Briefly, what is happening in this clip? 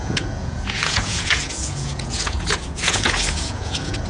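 Sheets of paper being leafed through and handled: faint, irregular rustles and page flicks as a document is turned over in a folder.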